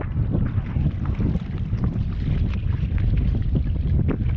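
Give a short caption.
Wind buffeting the microphone in a steady low rumble, with irregular splashes and knocks of water against a small boat's hull.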